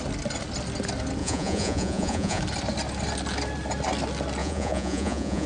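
A pair of driving horses pulling a four-wheeled carriage on sand: irregular hoofbeats mixed with the clicking rattle of the carriage and harness, over a steady low hum.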